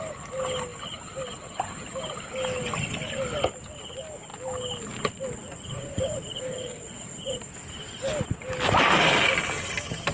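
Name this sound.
animal calls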